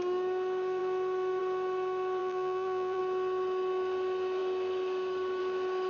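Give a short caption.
Guilliet LKL thickness planer switched on.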